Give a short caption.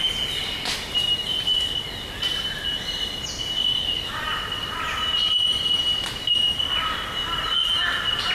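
Outdoor bushland ambience: several birds calling, with short chirps and falling whistled sweeps, over a steady high-pitched drone.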